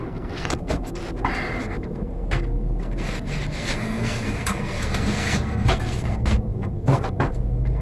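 Scattered small clicks and rustling, one sharper click about seven seconds in, over a low steady hum.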